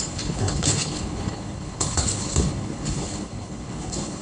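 A few light clicks and knocks as laptop parts, the detached display panel and the opened base, are handled and set down on a work mat, with low hiss between them.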